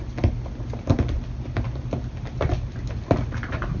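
Kittens' claws and paws scrabbling faintly on a fabric box spring and a wooden floor: scattered soft taps and scratches over a low steady hum.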